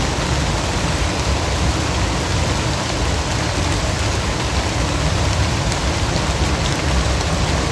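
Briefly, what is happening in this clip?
Steady rain falling on the leaves of a deciduous forest canopy, an even patter with a few sharper single drop ticks, over a low steady rumble.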